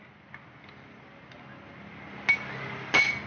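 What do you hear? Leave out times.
Steel hand tools clinking and knocking against a motor scooter's CVT pulley assembly as an adjustable wrench and a pipe extension are set on its nut.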